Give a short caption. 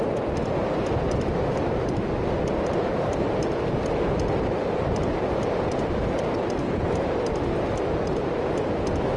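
Steady rush of wind over the microphone mixed with road rumble from travelling at speed.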